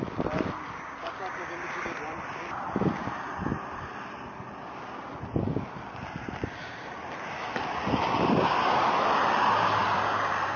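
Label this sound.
traffic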